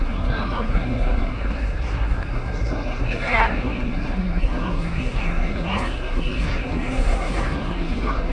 Birdsong, Voice conversations between elderly, Many tourists and residents to enter the park, Binaural recording, Zoom H6+ Soundman OKM II